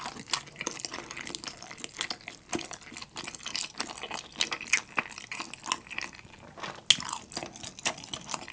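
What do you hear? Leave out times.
Close-miked chewing of a soft dumpling, with many small wet smacks and clicks.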